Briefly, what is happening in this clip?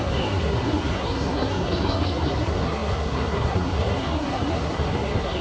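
Outdoor ambience.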